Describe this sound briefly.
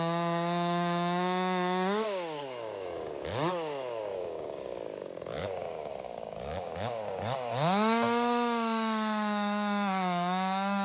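Farmertec MS361 kit-built two-stroke chainsaw cutting into a log at full throttle, its note sagging slightly under load and shooting up as the bar breaks through.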